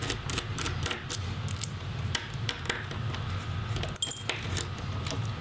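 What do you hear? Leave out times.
Small Phillips screwdriver backing out the metal hinge screws of a laptop display assembly: a continuous run of rapid, irregular metallic clicks and ticks, over a steady low hum.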